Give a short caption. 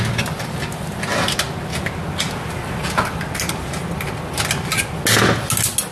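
Screwdriver clicking and scraping against the steel snap ring and clutch drum of a Velvet Drive marine transmission clutch pack as the outer snap ring is pried out of its groove: scattered light metal clicks.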